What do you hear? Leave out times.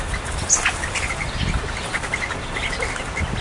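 California quail pecking birdseed off a wooden picnic table, a scatter of short sharp taps. Short bird chirps come now and then over a steady low rumble.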